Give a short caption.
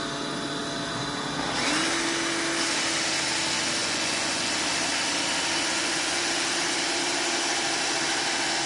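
An engine running steadily.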